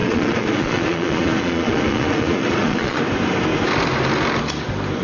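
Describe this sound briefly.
Bench drill press running with vacuum dust extraction at the bit: a steady motor and rushing-air noise.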